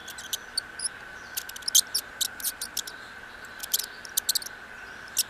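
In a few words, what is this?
mouse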